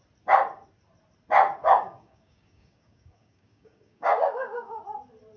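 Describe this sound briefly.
A dog barking.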